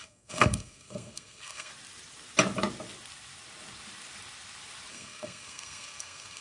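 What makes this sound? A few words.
frying pan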